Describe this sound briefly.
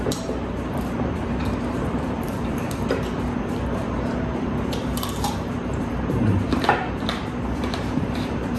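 Close-up eating sounds: chewing and crunching of crispy fried food, with scattered small clicks of plates and glasses, over a steady low hum.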